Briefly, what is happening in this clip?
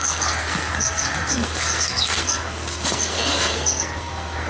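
Several birds calling in farmland: many short, high chirps and crow caws.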